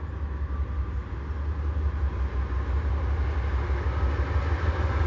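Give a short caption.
Freight train passing. First a double-stack container train rolls by close up with loud rolling wheel noise.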